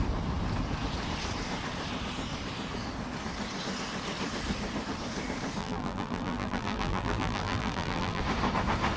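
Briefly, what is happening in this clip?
Two steam locomotives double-heading a passenger train, working with heavy exhaust as they come past.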